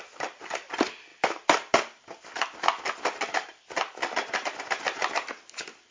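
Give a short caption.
Stiff plastic packaging being forced open by hand.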